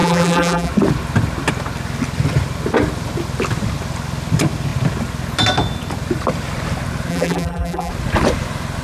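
Outdoor ambience at the water: a steady low rumble with scattered sharp clicks and ticks, opening with a brief burst of noise as the sound cuts in, and one short high tone about five and a half seconds in.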